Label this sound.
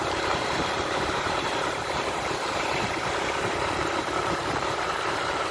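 vehicle engine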